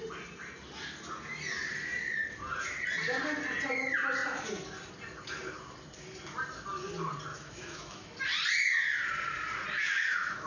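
Young goat kid bleating: a run of calls from about one and a half to four and a half seconds in, and another loud call about eight and a half seconds in.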